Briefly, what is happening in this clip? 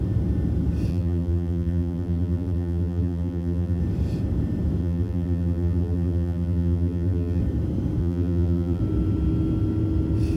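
Cabin noise of a Boeing 737-700 in its initial climb just after liftoff, heard from a window seat over the wing. Its CFM56-7B24 turbofans at derated takeoff thrust and the rushing airflow give a steady, loud low rumble.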